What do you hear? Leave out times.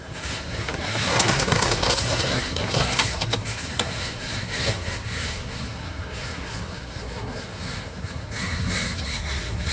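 Rough scraping and rubbing over a low, steady engine rumble, with scattered clicks and knocks.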